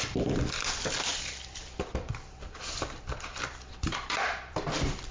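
A cardboard trading-card box and its foil card packs being handled on a tabletop: irregular rustling, scraping and light taps, with a longer swish of wrapper crinkling about four seconds in.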